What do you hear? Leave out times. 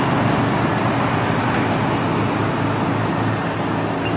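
Road traffic: vehicles passing close by.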